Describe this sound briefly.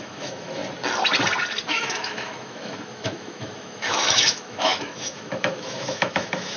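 Jets of acetone squirting from pedal-driven syringes through needles onto a 3D-printed part in a plastic tub: about half a dozen spurts of spraying and splashing liquid with short gaps between.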